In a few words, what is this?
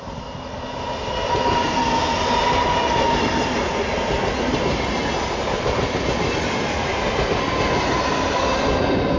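electric train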